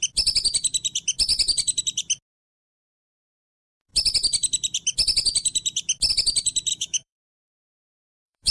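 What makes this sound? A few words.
whistling duck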